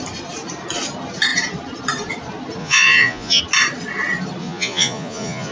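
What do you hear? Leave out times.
Metal fork clinking and scraping on a plate while food is cut and picked up: a scatter of light clicks and taps.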